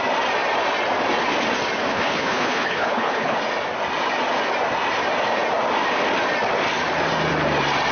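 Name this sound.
train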